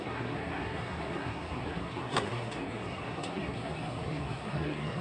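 Wind buffeting the camera microphone: a steady low rumble, with a single sharp tap about two and a half seconds in and a short low hum near the end.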